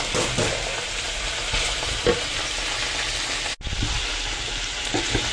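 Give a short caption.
Chickpeas, chicken, onion and tomato sizzling in a frying pan as a wooden spoon stirs them, with scattered light knocks of the spoon on the pan.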